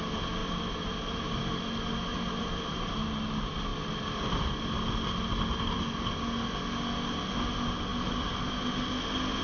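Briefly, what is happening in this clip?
Ski-Doo 600 four-stroke snowmobile engine running at trail cruising speed.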